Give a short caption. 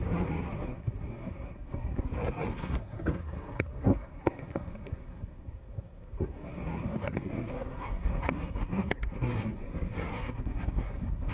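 Gusty wind buffeting the microphone.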